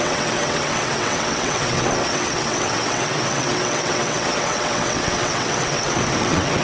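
Steady running of the pumps that load plastic resin from a rail hopper car: a constant machine hum with a high, wavering whine over it.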